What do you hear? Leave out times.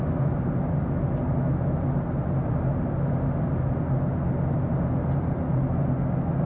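Steady cabin noise inside a Boeing 737-800: a low, even drone from its CFM56-7B turbofan engines under a constant rushing hiss, with no change in level.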